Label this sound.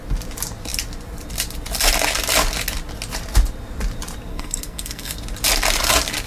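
card pack wrapper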